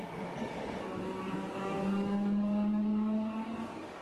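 Electric train at a station platform: a steady motor whine, a hum with higher tones above it, growing louder from about a second in and easing slightly near the end.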